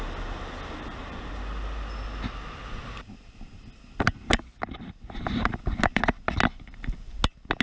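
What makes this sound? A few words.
traffic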